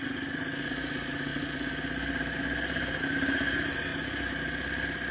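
Dirt bike's single-cylinder four-stroke engine running steadily, swelling briefly about halfway through.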